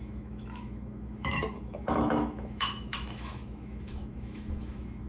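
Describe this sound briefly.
White wine poured from a bottle into a stemless glass, a faint trickle.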